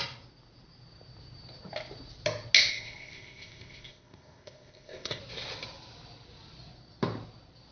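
Metal spatula and fork knocking and scraping against a steel wok while stir-frying beef: several sharp clanks, the loudest a little past two and a half seconds in with a short ring.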